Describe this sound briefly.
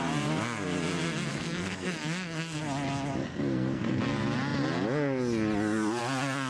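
Enduro dirt bikes racing on a cross-test course, engines revving up and dropping back again and again through gear changes and turns.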